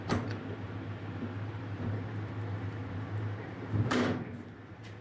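Blast cabinet door being squeezed shut and latched against its weather strip: a small click near the start and a sharp clunk about four seconds in, over a steady low hum.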